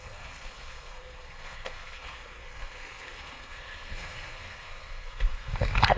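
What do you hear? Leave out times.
Water sloshing and gurgling around the spinning Remora Solo underwater rotary brush as it scrubs a boat hull at and below the waterline, with a steady whir from the tool that comes and goes.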